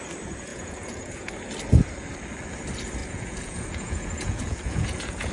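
Bicycle riding fast along a paved trail: a steady rumble of tyres and wind on the microphone, with one loud thump about one and a half seconds in.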